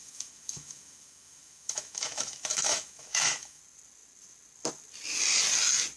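Desk handling noises: light clicks and rattles of pens and small objects, a sharp knock on the desktop a little past halfway, then about a second of rubbing as a small notebook is slid onto the wooden desk and set down.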